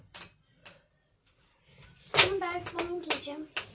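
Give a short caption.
A few short knocks and taps.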